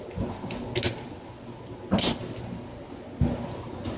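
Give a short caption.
A handful of separate light clicks and taps from a small screwdriver and loose screws being worked at a laptop motherboard while it is unscrewed.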